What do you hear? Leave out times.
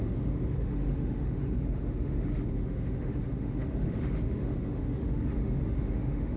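Semi-truck's diesel engine and tyre noise while driving on the highway: a steady low rumble with no let-up.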